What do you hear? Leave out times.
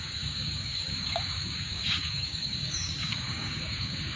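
Steady high-pitched insect drone over a low rumble.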